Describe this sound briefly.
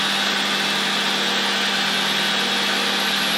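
Metal lathe running with a steady mechanical hum, its four-jaw chuck spinning a turned metal part.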